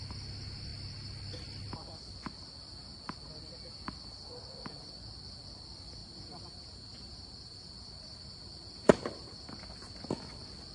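Tennis ball bounced on a hard court five times, about one bounce a second, then a sharp racket-on-ball serve about eight and a half seconds in, the loudest sound, followed by a bounce and a return stroke about a second later. Steady high insect trill underneath throughout.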